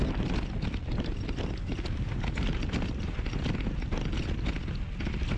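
Mountain bike descending a rocky dirt singletrack at speed, heard from a camera on the rider. Wind buffets the microphone, and the bike clatters with a quick run of knocks and rattles as it hits rocks and bumps.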